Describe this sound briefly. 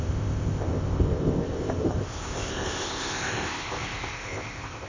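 Engine of a moving road vehicle running steadily, with wind rushing over the microphone and road noise.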